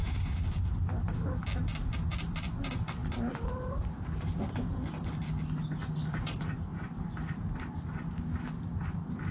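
Chickens scratching and pecking at loose dirt: quick runs of sharp ticks and scrapes, densest about one and a half seconds in and again near the end, with a few soft clucks. A low steady hum runs underneath.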